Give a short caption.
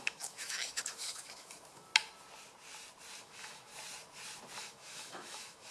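Foam sponge paint roller loaded with encaustic wax being rolled back and forth over painting cardboard: a soft, repeated rubbing, with a few sharper clicks among the strokes.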